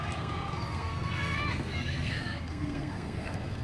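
Distant voices of young players and spectators calling out across a football pitch, with a cluster of high-pitched calls about one and a half seconds in, over a low steady rumble.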